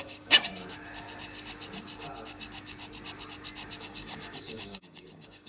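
Small fluffy white dog giving two short, sharp yaps about half a second apart at the start, over a faint fast, even ticking in the background that stops about five seconds in.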